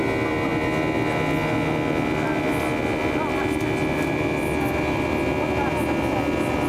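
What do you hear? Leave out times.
Boeing 737-800 cabin noise heard beside its CFM56-7B turbofan engine during the climb: a steady engine rumble with several high whining tones.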